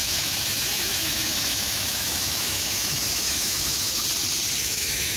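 A steady, even high hiss with no change throughout.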